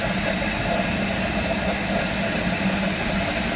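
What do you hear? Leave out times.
BR Standard Class 4 2-6-0 steam locomotive standing at a platform, letting off a steady hiss of steam over a constant low hum.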